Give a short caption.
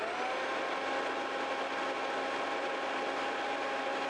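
Countertop electric blender grinding chopped cucumber into a smooth purée, its motor running with a steady whine.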